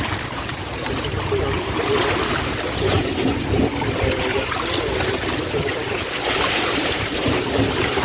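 Wind blowing on a phone's microphone at the seashore, a steady low rumble with the wash of the sea beneath it and a few brief louder gusts.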